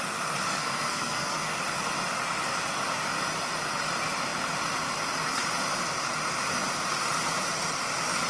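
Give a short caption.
JCB 3DX backhoe loader's diesel engine running steadily under load as the backhoe arm digs and dumps soil.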